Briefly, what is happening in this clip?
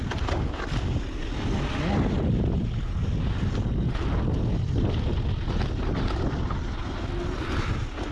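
Wind rushing over the microphone of a mountain bike speeding down a dirt trail, over the tyres rolling on dirt and the bike rattling over bumps.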